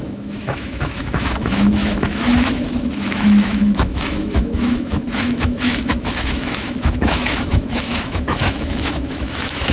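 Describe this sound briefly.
Hands pressing and poking into a crunchy, bead-filled slime, giving rapid crackling and small pops.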